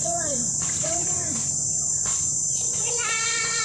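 Steady high-pitched drone of insects, with a few short rising-and-falling voice-like calls in the first second and a half and one longer held call near the end.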